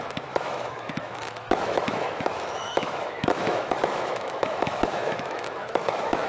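Aerial fireworks bursting in a quick, uneven string of sharp bangs, about two or three a second.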